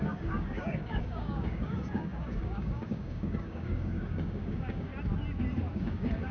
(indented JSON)
{
  "title": "Bundestag, Berlin, Deutschland - sound of demonstration",
  "date": "2018-12-01 15:50:00",
  "description": "Bundesplatz, near Bundestag, distand sounds of a demonstration about climate change and aginst brown coal, fossile fuel etc.\n(Sony PCM D50, Primo EM172)",
  "latitude": "52.52",
  "longitude": "13.37",
  "altitude": "35",
  "timezone": "GMT+1"
}